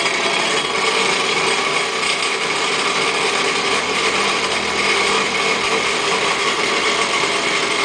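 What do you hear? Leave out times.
A 1920s Polar Cub electric desk fan starting up with a sudden, loud, steady mechanical whir.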